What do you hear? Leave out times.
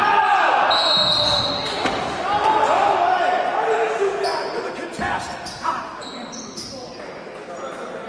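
Basketball being dribbled on a hardwood gym floor, with players' and spectators' voices shouting and echoing in the hall.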